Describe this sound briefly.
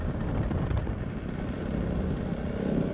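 Motor scooter engines running, their pitch rising and falling at times.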